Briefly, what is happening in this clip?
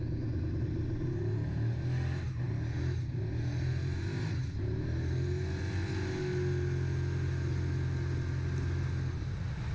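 Loud V8 drag car engine running with a deep, steady rumble.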